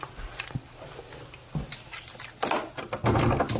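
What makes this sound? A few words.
keys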